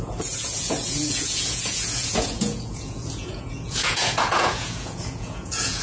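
Kitchen tap running in a hissing stream for about two seconds, then a few clinks and clatters of dishes.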